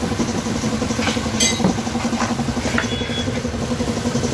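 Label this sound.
hammer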